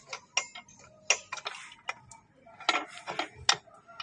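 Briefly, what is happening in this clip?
Irregular metallic clicks and clinks of a hand tool and a steel motorcycle crash bar as the bar is bolted onto its frame mounts.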